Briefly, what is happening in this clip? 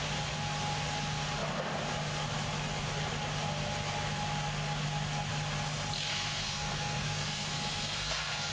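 Sawmill machinery running: a MEM log carriage with independent headblocks working at the headrig saw, giving a constant low hum and a steady high whine.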